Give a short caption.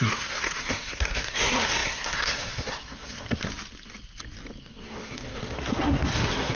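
Dry leaf litter and forest soil rustling and crunching as a mushroom is dug out by hand with a knife.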